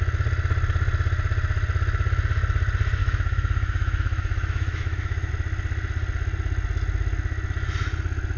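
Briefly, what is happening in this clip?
ATV engine idling steadily, a low rumble with a faint whine above it, swelling slightly a couple of times.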